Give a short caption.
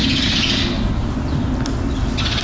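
Chicken farm ambience: a flock of chickens over a steady low rumble.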